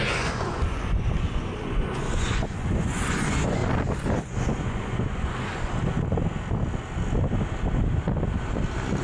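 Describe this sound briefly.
Steady engine and wind noise from riding a motorcycle on a road.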